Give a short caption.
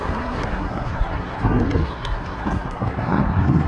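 Wind buffeting the microphone of a camera on a moving bicycle: low rumbling gusts that rise and fall.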